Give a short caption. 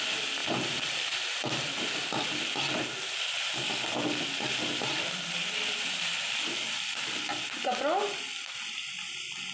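Sliced onions sizzling in hot oil in a metal kadai, being sautéed until lightly browned. A perforated metal skimmer ladle scrapes and clicks against the pan in irregular spells as the onions are stirred, over a steady frying hiss.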